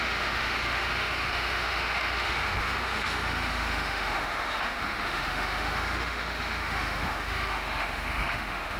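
New Holland 3630 tractor's diesel engine running steadily under load as its front-end loader bucket pushes into a sand pile, with one sharp knock about two and a half seconds in and a few fainter knocks later.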